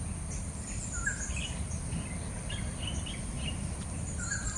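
Outdoor pond-side ambience: scattered short bird chirps over a steady low rumble, with a thin steady high-pitched tone above.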